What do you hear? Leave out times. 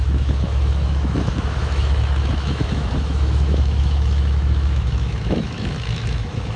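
Engine running at a steady idle.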